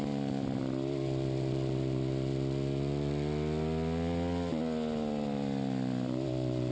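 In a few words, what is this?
motorcycle engine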